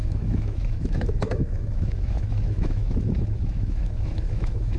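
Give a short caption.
Heavy wind rumble on the microphone of a mountain bike descending a gravel dirt trail at speed, with the crunch of tyres on loose stones and scattered sharp clicks and rattles from the bike and gravel.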